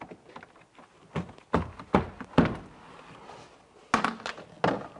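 Several irregular knocks and thunks from hands and tools working on a car boot's interior trim panels, the loudest around two and four seconds in.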